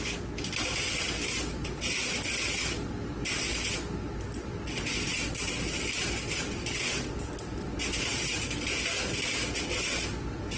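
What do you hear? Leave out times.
Stainless steel surgical instruments, curved Kelly clamps, clinking and clicking against each other as they are handled and counted. The clicks come in irregular clusters.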